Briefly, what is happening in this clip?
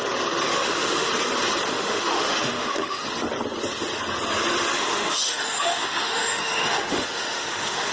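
Automated side-loader garbage truck running at the curb while its hydraulic arm lifts a wheeled garbage cart, tips it into the hopper and sets it back down, with several sharp clunks along the way.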